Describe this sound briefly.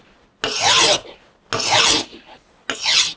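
Rasping hand strokes on a small piece clamped in a bench vise.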